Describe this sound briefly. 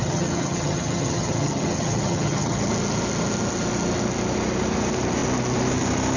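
Bajaj Pulsar 220 single-cylinder motorcycle engine running under way at low speed, with a steady hum and wind rush.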